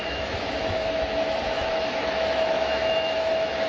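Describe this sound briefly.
Jet airliner's turbofan engines at taxi power on an Airbus A321neo.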